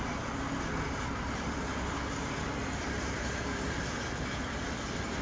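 Allis-Chalmers tractor engine running steadily at idle, a constant low hum with no change in speed.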